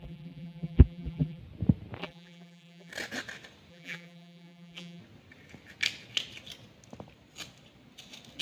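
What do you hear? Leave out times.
A knife slicing through a green bell pepper.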